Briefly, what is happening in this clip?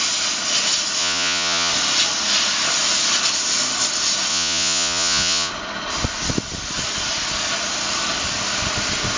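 Loud, steady hissing noise.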